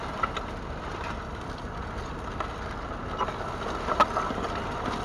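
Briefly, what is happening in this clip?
Massey Ferguson 135's 2.5-litre three-cylinder diesel engine running steadily while ploughing.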